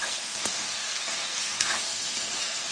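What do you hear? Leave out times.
Chicken pieces sizzling as they fry in a steel wok. A metal spoon scrapes and clinks against the pan as they are stirred.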